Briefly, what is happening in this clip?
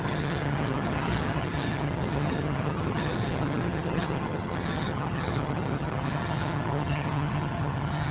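Road traffic below.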